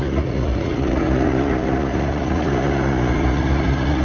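Yamaha DT 125X's two-stroke single-cylinder engine running at a steady, nearly constant pitch under the rider on a dirt track.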